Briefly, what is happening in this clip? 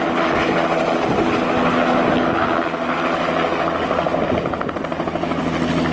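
Miniature model engine running steadily and spinning a small helicopter rotor, a continuous buzzing whir.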